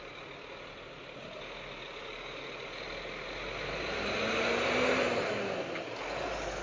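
Heavy truck driving nearby: engine and road noise swelling to a peak about five seconds in, then easing off.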